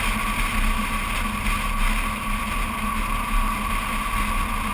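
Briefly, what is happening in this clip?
BMW Z4 Coupé driving at steady road speed, heard through a camera mounted on the outside of the car.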